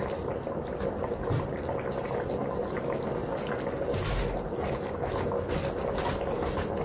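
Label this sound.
boiling pot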